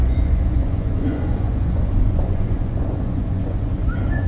Eguisheim, Place de l'Eglise, Frankreich - Church's place
Ambience in a quiet place in a quiet village: Some birds, some voices, traffic noise in the distance.